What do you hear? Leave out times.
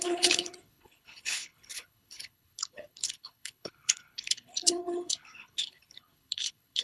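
Slate pencils clicking and clattering against one another as a bundle is handled, with the crinkle and tearing of their brown paper packets and a few short squeaky tones among the clicks.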